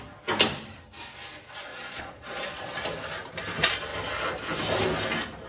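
A stiff wire-pulling line being pushed by hand through a hole in a VW Bug's sheet-metal body, scraping and rubbing against the steel as it goes, with two sharp clicks, one near the start and one a little past halfway.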